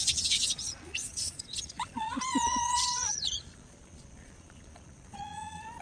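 Baby macaque crying in distress: harsh screams at the start, then a long high-pitched wail about two seconds in, and a shorter wail near the end.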